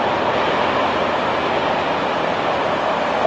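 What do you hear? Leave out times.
Steady rushing rumble of a freight train running on along the track, holding level.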